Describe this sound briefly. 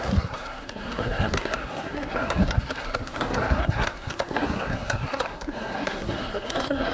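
Mountain bike ridden over a rough, stony dirt trail: tyres rolling and crunching and the bike rattling over rocks, with many short knocks.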